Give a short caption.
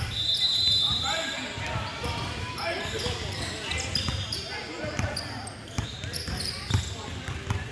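A basketball bouncing on a hardwood gym floor, with the voices of players and onlookers echoing through a large hall. A few short high squeaks come through now and then.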